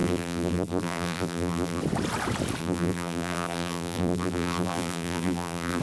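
Choppy water slapping and splashing irregularly against a sea kayak's bow as it is paddled, with wind on the microphone.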